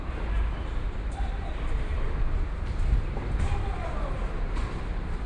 Xinxing Market, Zhongshan District - Abandoned market
walking in the Abandoned market, Next to the school, Tennis Sound, Binaural recordings, Zoom H4n+ Soundman OKM II